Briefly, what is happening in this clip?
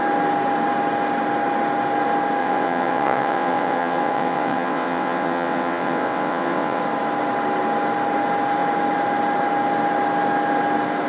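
Köping S8C engine lathe running with a steady hum and whine from its motor and geared headstock.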